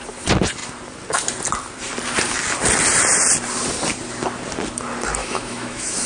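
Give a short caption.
Close-miked chewing and mouth sounds of a man eating a sausage, egg and cheese bagel sandwich: irregular wet smacks, crackles and small clicks as he bites and chews.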